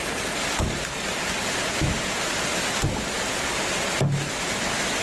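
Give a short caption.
Heavy rain falling steadily.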